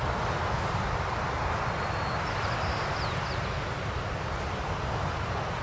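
Steady outdoor ambience: an even rushing noise with a low rumble underneath, and a few quick, high bird chirps about two and a half seconds in.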